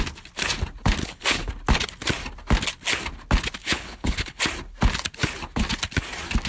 Slamming noise
Another sound accomplished downstairs at the bookstore called Nerman's Books and Collectibles on Osborne Street.
I used the fridge door to open and close to record 19 seconds of sound, however, the suction of the sound of the gasket of that refrigerator is heard in this audio to note - listen carefully!
bam, bang, slam, thud